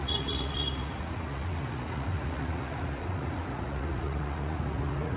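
Street traffic: a steady drone of motor vehicle engines, with a short high-pitched beep about half a second in and a brief pitched toot near the end.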